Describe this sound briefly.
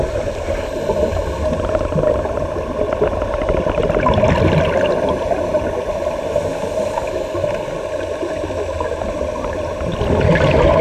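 Underwater sound picked up through a GoPro's waterproof housing: scuba divers' regulator breathing.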